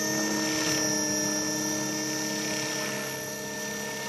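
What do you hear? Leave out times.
Align T-Rex 600 radio-controlled helicopter in flight: a steady, high motor and rotor whine that swells and fades as it moves about.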